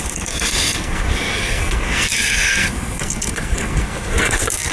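Wind rumbling on the microphone, with scattered clicks and scrapes from handling, several close together near the end.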